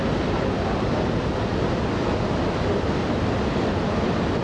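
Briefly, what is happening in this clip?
Steady rushing of wind and sea from a ferry under way, with wind buffeting the microphone.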